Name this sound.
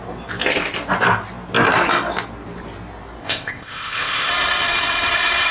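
lathe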